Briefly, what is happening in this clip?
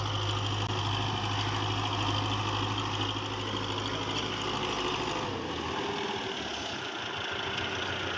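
Belarus farm tractor's diesel engine running steadily under load.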